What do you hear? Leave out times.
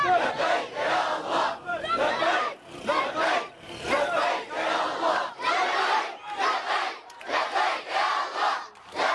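A large crowd of men and boys chanting slogans in unison.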